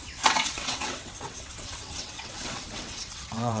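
Hand saw rasping on an elephant's ivory tusk, with one sharp, loud stroke about half a second in and fainter scraping after it; a man starts talking near the end.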